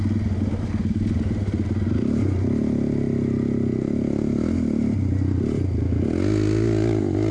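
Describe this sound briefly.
Honda TRX450 quad's single-cylinder four-stroke engine running steadily on the move.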